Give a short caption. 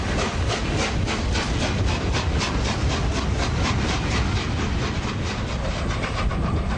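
Three-cylinder A1 Peppercorn Pacific steam locomotive 60163 Tornado pulling away with a train of coaches.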